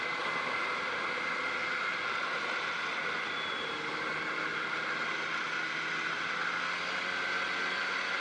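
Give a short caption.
Snowmobile engine running steadily as the machine travels along the trail.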